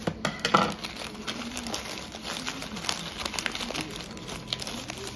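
Plastic courier mailer bag crinkling and rustling as it is cut open and pulled apart by hand. The crackles come in irregular flurries, with a sharp, louder crackle about half a second in.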